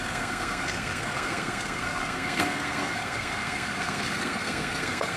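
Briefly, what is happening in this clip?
Kitchen work: scattered clinks and knocks of cookware and utensils over a steady low hiss.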